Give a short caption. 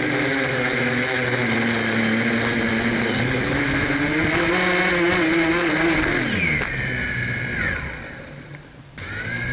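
Electric motors and unbalanced propellers of a home-built quadcopter whining close up, the pitch rising and falling as the throttle changes.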